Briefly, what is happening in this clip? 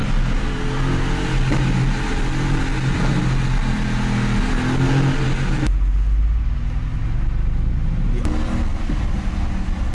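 Mercedes-AMG GT S twin-turbo V8 accelerating and revving through the gears, heard from inside the cabin. The engine note climbs and drops with each gear change, and it echoes as the car drives through a road tunnel.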